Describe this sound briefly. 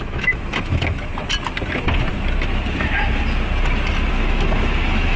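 Low, steady rumble of a car's engine and tyres heard from a dashboard camera inside the cabin.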